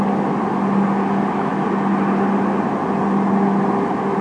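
A steady mechanical hum with a constant low drone that drops out briefly now and then, over an even background hiss.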